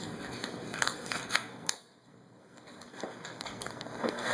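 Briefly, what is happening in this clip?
Plastic bacon package being opened and handled: irregular crinkling and sharp little clicks over a steady background hiss.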